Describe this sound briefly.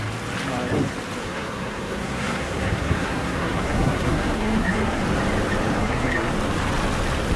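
Engine and road noise inside an off-road SUV driving a muddy dirt road: a steady engine drone with tyre and gravel noise and occasional knocks from the body over bumps.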